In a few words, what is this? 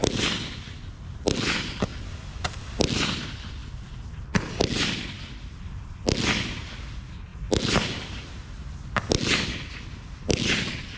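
firework cake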